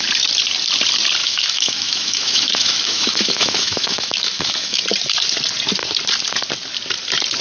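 Many small live fish thrashing in shallow water in a basin: a dense, irregular patter of splashes and flicks.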